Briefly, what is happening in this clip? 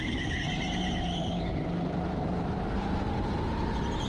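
Motor of a radio-controlled model running continuously, its whine rising and falling in pitch as the throttle changes.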